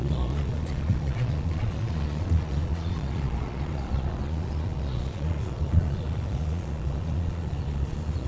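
A horse cantering on soft sand arena footing, its hoofbeats coming as faint muffled thuds over a steady low rumble, with two slightly sharper thuds about two and five and a half seconds in.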